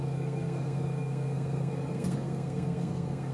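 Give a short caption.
KiHa 40 diesel railcar running steadily, heard from inside the passenger cabin: an even, unchanging engine drone with the running noise of the train.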